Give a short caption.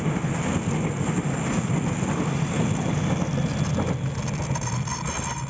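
KA Bandara YIA airport train, a diesel multiple unit, running past at close range with a steady rumble of engine and wheels on the rails.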